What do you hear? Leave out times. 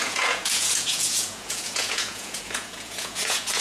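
Small paper sachets of vanilla sugar being handled and opened: irregular crinkles and sharp little clicks, with the electric hand mixer switched off.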